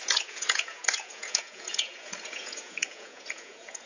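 Scattered applause from the arena crowd, thinning out and growing fainter.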